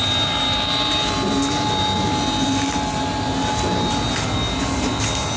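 SK450 X8 octocopter's eight brushless motors and propellers running: a steady whir with a thin, high, constant whine.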